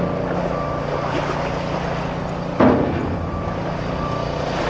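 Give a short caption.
Kawasaki SX-R 1500 stand-up jet ski's four-cylinder four-stroke engine running steadily at idle/low speed on the water.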